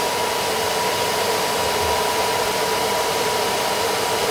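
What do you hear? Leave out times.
Small handheld hair dryer running steadily: a rush of air with a steady whine, blowing hot air onto a smartphone's back panel to soften its adhesive.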